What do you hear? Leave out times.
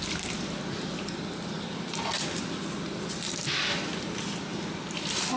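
Raw whole chicken being handled and turned on a plastic cutting board.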